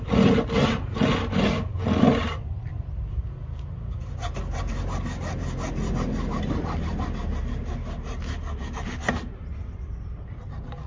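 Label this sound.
hand saw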